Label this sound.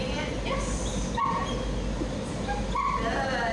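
dog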